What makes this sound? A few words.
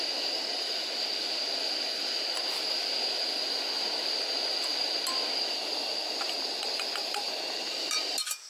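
gas stove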